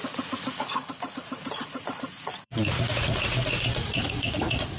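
Diced bottle gourd being stirred as it fries in an iron wok, with fine scraping and clinking. After a cut about three seconds in, louder clinking and frying as an aluminium lid is set down on the wok.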